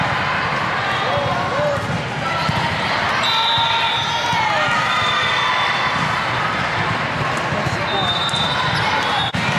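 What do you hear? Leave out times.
Indoor volleyball rally in a large, reverberant sports hall: the volleyball being hit and bouncing, players' shoes squeaking on the court, and voices calling and chattering around the courts.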